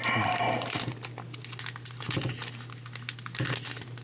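Foil wrapper of a Pokémon card booster pack crinkling and tearing as fingers pick at it to open it: scattered quiet crackles and clicks, a little louder near the start and again about two thirds of the way in.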